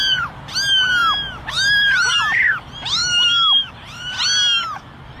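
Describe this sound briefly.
A litter of ginger kittens mewing together.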